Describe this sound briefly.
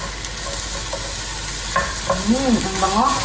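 Lobster pieces in the shell sizzling in hot oil in a nonstick frying pan while a wooden spatula stirs them, with scattered clicks and knocks of the spatula and shells against the pan.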